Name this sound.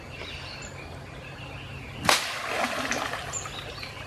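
spear splash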